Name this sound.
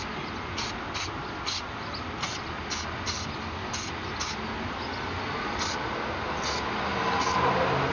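aerosol spray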